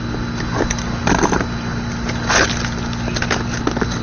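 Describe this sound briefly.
A cardboard trading-card box being cut open and a foil card pack handled and torn open.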